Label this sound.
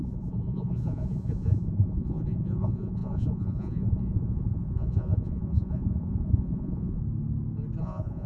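car engine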